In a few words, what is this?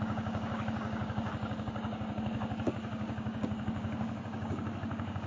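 engine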